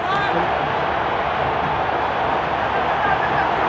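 Steady field-level ambience of a professional football match broadcast, with faint shouts from players on the pitch.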